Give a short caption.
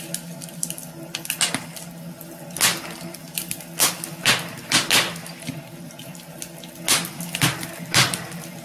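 Wood fire crackling, with sharp irregular pops, over a steady low hum.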